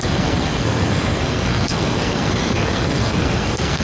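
Four soft clicks of a Casio fx-991EX scientific calculator's keys being pressed, the loudest about two seconds in and two close together near the end, over near silence.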